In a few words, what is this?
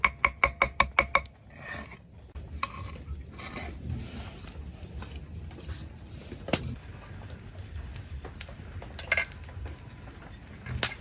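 knife chopping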